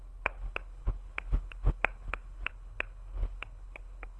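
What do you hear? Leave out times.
Close-miked mouth sounds.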